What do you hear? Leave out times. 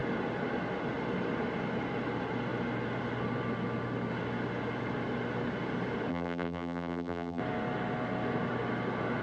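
Galaxy CB radio receiving a crowded AM channel: a steady hiss of static laced with several faint steady whistles from overlapping carriers.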